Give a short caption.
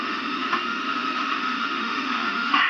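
Steady hiss and hum of an old videotape soundtrack, slowly growing louder.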